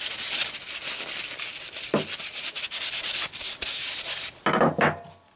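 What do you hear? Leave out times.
Crumpled paper towel rubbed hard back and forth over a steel hatchet head, a dry scrubbing hiss in long stretches.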